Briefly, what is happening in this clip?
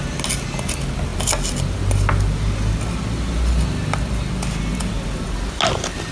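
Light kitchen handling sounds: scattered clicks, taps and short rustles as grapes are picked off their stem and a wooden spoon scoops blueberries from a glass container into a ceramic ramekin of yogurt.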